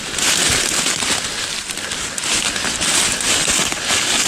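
Leafy vines and brush rustling and crackling as a person pushes through them on foot, in several surges, with a few sharp cracks of twigs.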